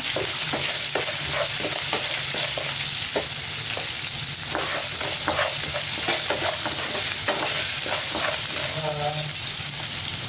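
Oil sizzling in a pan as a tempering of mustard seeds, dals, peanuts, cashews, curry leaves and green chillies fries, with a spatula stirring and scraping across the pan in many short knocks. The sizzle drops abruptly near the end.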